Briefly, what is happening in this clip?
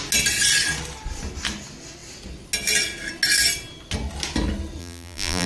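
Steel spatula scraping and clinking against an iron tawa (griddle) as a papad is pressed down and moved while it roasts, in several irregular strokes.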